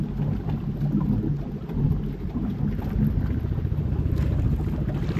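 Low, steady rumbling boat noise, the sound of a small fishing boat on the water, with a brief sharp click or knock near the end.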